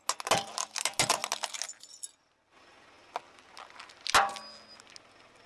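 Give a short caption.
A car tyre rolling over and crushing small objects one after another: a flattened steel cup, plastic toys and small plastic squeeze bottles. Each crushing makes a burst of sharp cracks, snaps and crunches.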